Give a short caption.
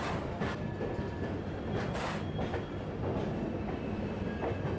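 Passenger coach running over the track, heard at its open door: a steady wheel rumble with irregular sharp clacks as the wheels cross rail joints and the points where the train diverts onto another line, and a few faint thin wheel squeals.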